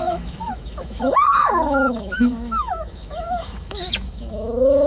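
Podenco puppies whining and yelping as they scramble over one another. Several rising-and-falling whines, a short high yelp about four seconds in, and a louder rising whine at the end.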